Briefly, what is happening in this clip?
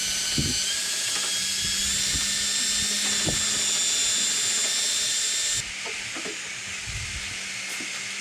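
Power drill with a mixing paddle stirring a bucket of one-part polyurethane boat paint, boxing several gallons together so the colour stays even.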